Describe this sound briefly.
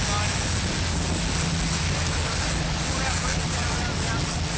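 Sportfishing boat's engines running loud and steady, with water churning in the wake.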